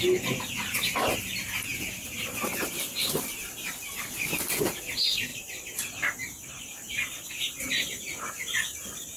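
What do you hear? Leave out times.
A flock of young chickens peeping and chirping, with wings flapping now and then. A few sharp knocks stand out.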